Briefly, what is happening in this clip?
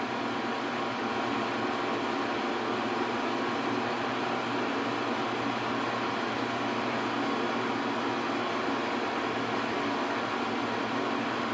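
Metal lathe running steadily: a continuous mechanical hum with several constant tones over it.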